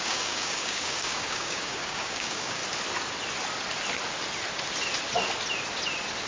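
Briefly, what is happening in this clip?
Steady outdoor hiss of water, like rain or running water.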